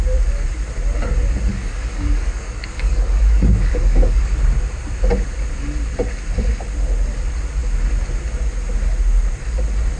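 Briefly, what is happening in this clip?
Wind buffeting the microphone of a small sailboat under sail in a fresh breeze, a steady low rumble over the rush of water along the hull.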